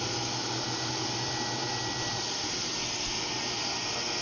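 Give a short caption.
Mytee 8070 Lite hot-water carpet extractor running, its vacuum motor drawing steadily with a thin whistle and a hiss as the upholstery tool sucks heated solution back out of a carpet mat. The tone shifts slightly a few times as the tool is moved across the mat.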